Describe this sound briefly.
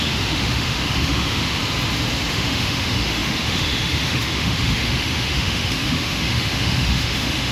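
Heavy rain falling steadily.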